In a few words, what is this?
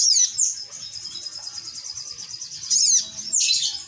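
sunbird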